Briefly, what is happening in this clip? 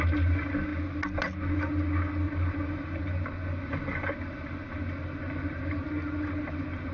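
Crab fishing boat's engine and deck machinery running with a steady low hum and a steady higher tone, with several sharp knocks and clanks scattered throughout.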